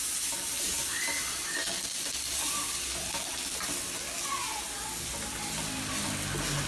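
Small whole potatoes and garlic paste sizzling in a stainless steel frying pan on low heat while being stirred and turned, moved so the garlic does not burn.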